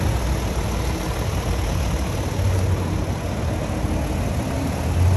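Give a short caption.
A Toyota Tundra's hood being unlatched and lifted.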